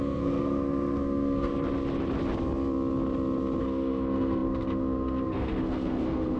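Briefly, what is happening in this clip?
Sport motorcycle engine running at a steady cruise, heard from the rider's seat with wind rushing over the microphone.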